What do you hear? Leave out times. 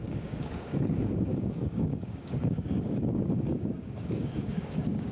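Wind buffeting the microphone in irregular gusts of low rumble, over street ambience with passers-by talking.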